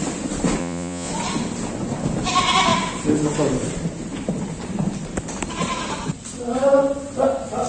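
Goats bleating several times, short wavering calls about two and a half seconds in, again a second later, and near the end.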